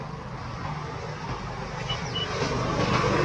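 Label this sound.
ambient noise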